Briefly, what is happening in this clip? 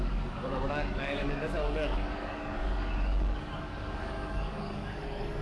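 Ashok Leyland tourist coach's engine and road noise heard from the driver's cab while driving, a deep steady rumble as it runs through a road tunnel.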